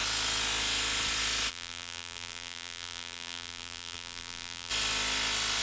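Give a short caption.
Makita brushless half-inch mid-range impact wrench hammering steadily as it drives a large lag screw into a wooden log.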